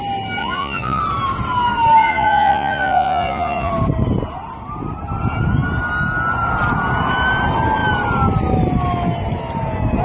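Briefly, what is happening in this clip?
Several police sirens wailing at once, their rising and falling tones overlapping out of step.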